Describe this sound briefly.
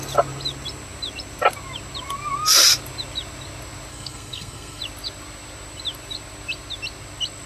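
Newly hatched red jungle fowl chicks peeping repeatedly in short high notes, with a few louder sharp calls.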